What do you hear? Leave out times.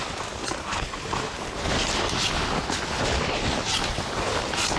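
Willow and alder branches scraping and rubbing against the camera and clothing, with leaves rustling and twigs cracking, as someone forces a way through dense brush. Many sharp cracks throughout.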